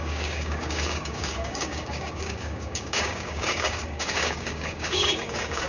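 Clear plastic packaging bag crinkling and rustling in irregular crackles as it is handled and snipped open with scissors, over a steady low hum.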